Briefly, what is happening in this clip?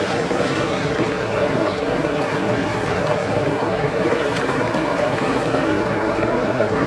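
Steady engine drone with a constant low hum.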